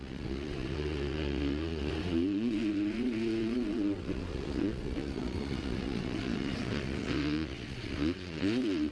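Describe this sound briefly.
Motocross bike engine heard from the rider's helmet camera, revving hard and falling off over and over, its pitch climbing and dropping with brief dips as the throttle is shut, under a steady rush of wind.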